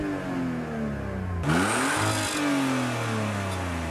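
Car engine being revved in park. The engine note falls back from a high rev, is blipped sharply up again about one and a half seconds in, and slowly falls back.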